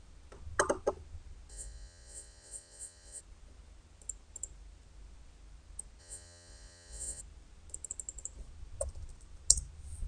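Computer mouse clicks: a quick cluster of louder clicks about half a second in and another near the end, with groups of light quick ticks from the scroll wheel in between, over a steady low hum.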